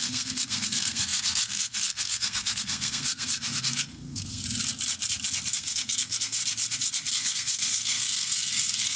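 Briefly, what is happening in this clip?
Fine dry concrete powder pouring from a metal bowl onto a heap of powder as a steady, loud hiss, with two short breaks.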